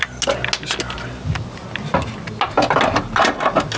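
Ratchet and socket tightening bolts on a steel suspension arm: a run of irregular sharp metallic clicks and clinks, busiest in the second half.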